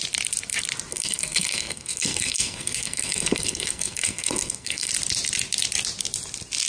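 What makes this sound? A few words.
plastic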